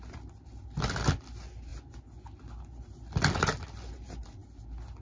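A deck of tarot cards being shuffled: two short bursts of card noise, about half a second in and again about three seconds in.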